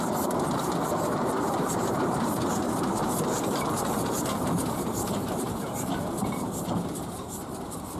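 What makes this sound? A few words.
steam locomotive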